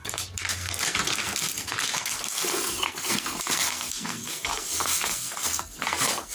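Scissors snipping open a plastic bag of pancake flour, then the bag crinkling and rustling as the flour is poured into a plastic tub.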